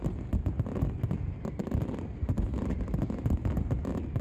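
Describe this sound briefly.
Aerial firework display: a dense, continuous barrage of shell bursts and crackle, loud throughout.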